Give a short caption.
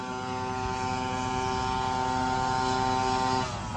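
Goped GSR Sport scooter's GP460 two-stroke engine running at high revs.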